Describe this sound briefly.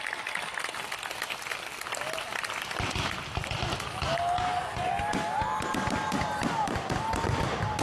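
Audience applauding with scattered whoops and cheers.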